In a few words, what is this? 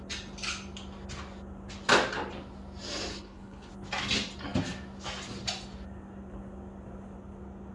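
tool handling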